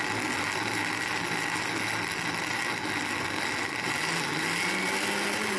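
Electric mixer grinder (mixie) running at full speed, grinding soaked moong dal with milk and wheat flour into a thick batter; the motor switches off abruptly near the end.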